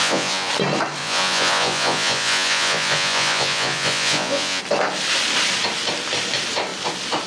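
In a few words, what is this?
wok frying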